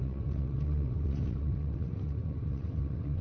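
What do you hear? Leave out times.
Rear-mounted Scania DC13 inline-six diesel of a Scania K400 coach, heard from inside the cabin while the coach is under way, running with a steady low drone.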